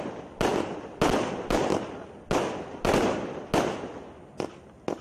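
A 0.8-inch, 100-shot consumer fireworks cake firing, its shots going off in quick succession about every half second. Each sharp bang trails off in a noisy tail that dies away, the tails longest in the middle and the bangs sharper and shorter near the end.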